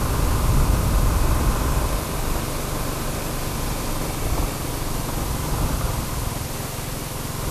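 BMW G 310 GS single-cylinder engine running steadily while riding on a gravel road, heard as a low rumble with a haze of tyre and wind noise over it.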